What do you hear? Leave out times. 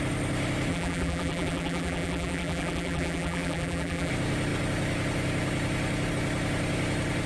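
Beta Marine 28 three-cylinder Kubota-based marine diesel idling steadily at low revs. It runs with no waterlock muffler, its exhaust piped straight from the exhaust elbow up to the exhaust port at the stern.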